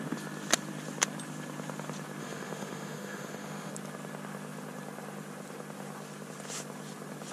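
A steady low mechanical hum, with two sharp clicks about half a second in, half a second apart.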